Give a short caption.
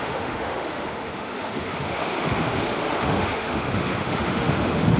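Steady rushing of wind on the microphone mixed with the wash of sea waves.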